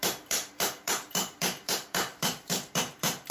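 Rapid, steady pounding: a rod striking a USB Type-C charger's connector against a tile floor, about four hard knocks a second.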